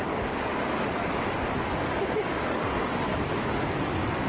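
Ocean surf breaking and washing up a sandy beach: a steady rushing noise, with a short faint pitched call about two seconds in.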